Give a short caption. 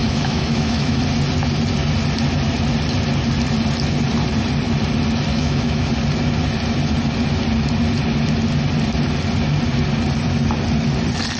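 Battered prawns deep-frying in hot oil, a steady sizzle over a steady low hum, with a few sharp clicks scattered through.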